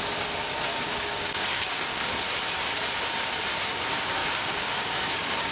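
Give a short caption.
Industrial shredding and briquetting machinery running steadily: an even mechanical hiss with a constant thin whine.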